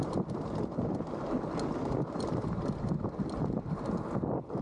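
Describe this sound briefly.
Motor-assisted bike riding over a rocky trail: steady tyre noise with many small clicks and knocks as the tyres and frame rattle over stones, and wind buffeting the microphone.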